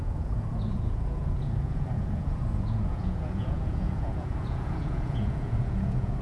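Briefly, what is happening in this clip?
Outdoor park ambience dominated by a steady low rumble on the microphone, with faint voices of people in the distance and scattered small high chirps.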